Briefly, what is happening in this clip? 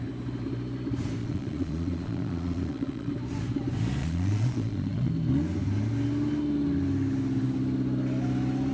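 Off-road 4x4's engine revving up and down again and again as it is driven over rough ground, with a few knocks and clatters.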